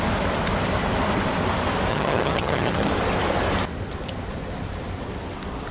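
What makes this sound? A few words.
stream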